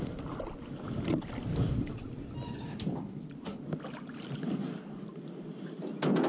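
Handling noises in a small aluminium boat while a hooked bass is brought in: scattered knocks and clatter against the hull, one loud thump about five and a half seconds in, and wind rumbling on the microphone.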